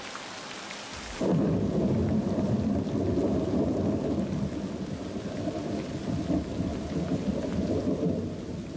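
Thunderstorm: steady rain hiss, then about a second and a half in a sudden thunderclap cracks and rolls into a long, low rumble that slowly dies away.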